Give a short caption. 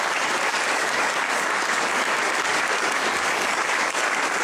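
An audience clapping steadily.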